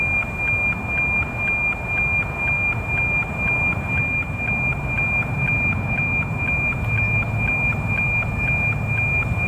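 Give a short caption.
NOAA 19 weather satellite's APT image signal, received by an RTL-SDR radio and demodulated as audio.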